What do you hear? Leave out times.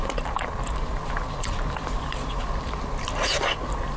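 Close-miked eating: a person biting and chewing soft, sticky food.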